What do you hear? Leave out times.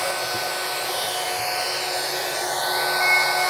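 Festool router running steadily at high speed, whining at a constant pitch, as it cuts a juice groove into an oak cutting board with no dust extractor attached. Its level rises and falls a little as the cut goes on.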